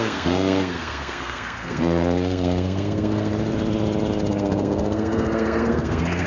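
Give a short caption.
Race car engine revving hard as it drives past on the ice track, its pitch climbing and dropping through gear changes.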